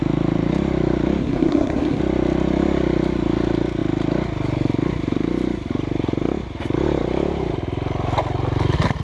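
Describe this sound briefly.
Husqvarna FE350 single-cylinder four-stroke dirt bike engine idling steadily.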